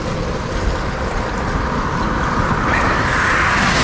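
Steady wind and road rumble while cycling on a wet road in the rain. A hiss swells up over the last second or so.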